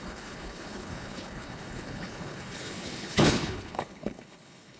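Gunpowder charge, tamped with clay in a 1-inch hole drilled into a boulder, going off with one sharp blast about three and a half seconds in. Two smaller knocks follow close behind.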